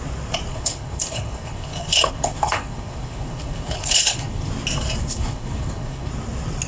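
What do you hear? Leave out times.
Wooden colored pencils clattering and clinking against each other and a glazed ceramic pot as a hand rummages through them.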